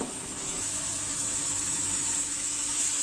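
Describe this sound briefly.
Chopped tomatoes and masala sizzling in oil in an aluminium kadhai, with a steady high hiss, while a wooden spatula stirs and scrapes through them.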